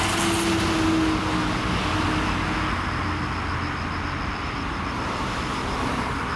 on the rail side, Opposite the dog, The train passes by, Zoom H2n MS+XY